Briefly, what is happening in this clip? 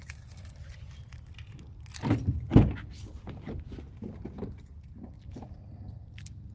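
Inside a moving car: a quiet stretch with a few faint knocks.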